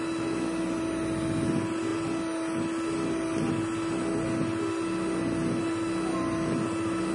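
Electric hand mixer running at a steady speed, its beaters whisking batter, with an even motor hum.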